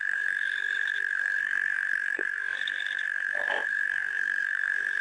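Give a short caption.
Night chorus of frogs at a waterhole: a steady, unbroken high trill.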